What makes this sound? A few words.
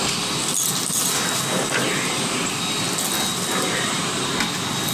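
vacuum cleaner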